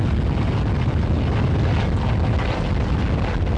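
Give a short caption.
Airbus H130 single-turbine helicopter flying overhead: a steady low rotor thrum with a fast, even flutter.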